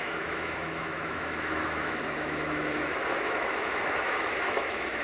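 Electroputere 060-DA (LDE2100) diesel-electric locomotive drawing slowly closer, its engine a steady low hum under a constant rushing noise. The engine's hum fades about two and a half seconds in.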